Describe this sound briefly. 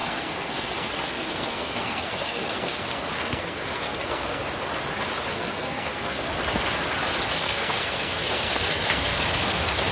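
Heavy rain pouring down in a steady downpour.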